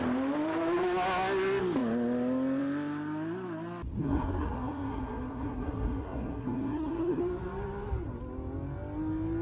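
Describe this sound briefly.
Lamborghini Aventador SVJ's naturally aspirated V12 under full-throttle acceleration from a standing start, its pitch climbing and dropping back at each gear change.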